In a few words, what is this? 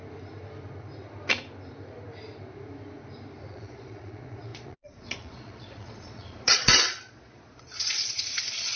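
frying food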